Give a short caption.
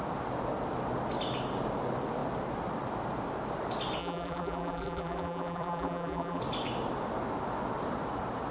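Distant highway traffic as a steady rush.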